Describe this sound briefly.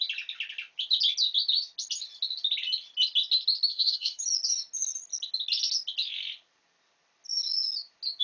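Male canary singing: long phrases of rapid trills and rolling warbles.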